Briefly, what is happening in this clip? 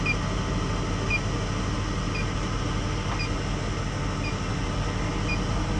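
Commercial refrigerator's condensing unit running.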